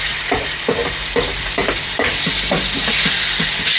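Pork frying in a hot pan with garlic and onion, sizzling steadily while a utensil stirs and taps against the pan about twice a second. Near the end the sizzle flares into a louder hiss.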